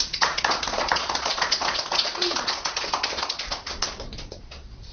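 Applause from a small group of people in a small room, dying away over the last couple of seconds.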